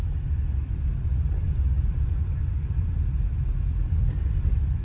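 Steady low rumble of a car's cabin while driving slowly, the engine and road noise heard from inside the car.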